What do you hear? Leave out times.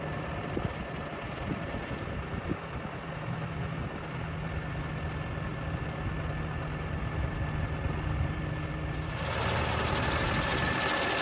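Cummins QSB6.7 inline-six diesel of a 2016 Ottawa T2 yard truck idling steadily.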